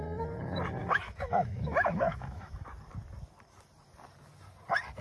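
Wolfdog puppies play-fighting over a toy: low growling at first, then short sharp barks about a second and two seconds in, and two more near the end after a brief lull.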